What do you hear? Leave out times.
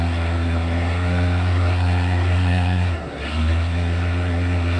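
Diesel engine of a Clark Michigan 35B wheel loader running steadily under load while it pushes and lifts a bucket of grass silage up the pit, with three brief dips in level.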